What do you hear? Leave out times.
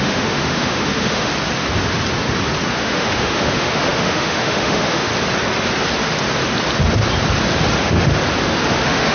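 Summer thunderstorm.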